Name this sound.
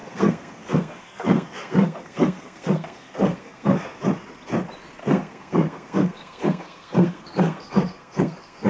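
steam locomotive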